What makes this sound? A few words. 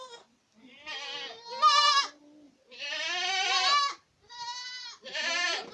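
goat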